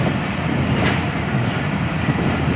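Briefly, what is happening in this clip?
Passenger train coaches rolling steadily along the track, heard from a coach window.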